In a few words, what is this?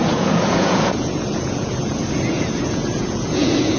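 cricket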